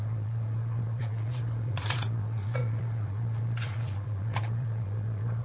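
Tarot cards being set down and picked up from their decks on a wooden table: a few soft taps and slides spread over a few seconds, over a steady low hum.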